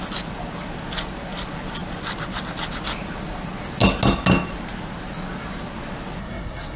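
Lime rind rasped on a metal hand grater, a run of quick light scraping strokes. About halfway through, three sharp clinks in quick succession as the grater is knocked against the bowl.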